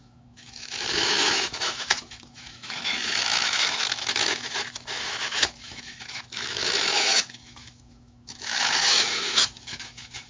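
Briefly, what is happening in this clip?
A small blade cutting and scraping through dry floral foam, in repeated bouts of scratchy, crunching rasping separated by short pauses.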